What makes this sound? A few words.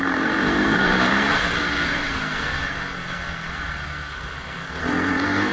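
motorcycle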